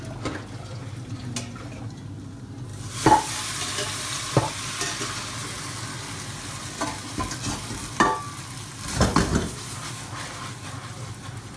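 Pasta tossed into a pan of very hot butter starts sizzling about two and a half seconds in, and the sizzle then holds steady. Several sharp knocks of a utensil against the pan are heard while the pasta is stirred.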